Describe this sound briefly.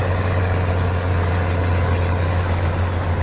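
Case International 1455 XL tractor's six-cylinder diesel engine pulling steadily under load while ploughing, with gulls calling now and then.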